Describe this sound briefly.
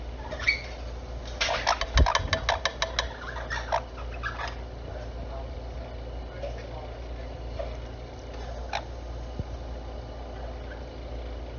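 Orange-winged amazon parrot eating apple oatmeal.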